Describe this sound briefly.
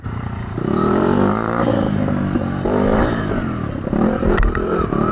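Dirt bike engine running and revving up and down repeatedly as it is ridden along a rough trail.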